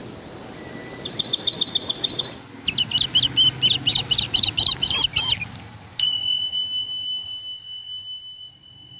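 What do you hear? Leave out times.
Small birds chirping in quick repeated series of high notes and trills.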